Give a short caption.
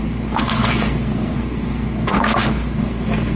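Cat's Meow battery-powered cat toy running.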